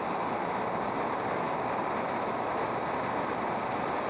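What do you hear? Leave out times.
Propane torch flame burning steadily with a constant hiss while it heats an aluminum boat hull and melts an aluminum brazing rod.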